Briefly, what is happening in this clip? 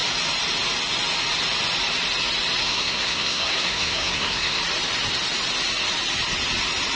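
Band sawmill running steadily: a constant loud hiss from the machine and its moving blade, with a faint steady tone underneath.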